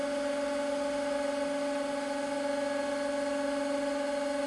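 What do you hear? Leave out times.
Hydraulic press pump running with a steady whine as the ram bears down and the load climbs.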